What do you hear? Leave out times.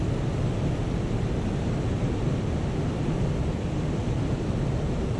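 Steady rushing of river water pouring over a low dam's spillway and churning below it, an even noise without any pitched tone or break.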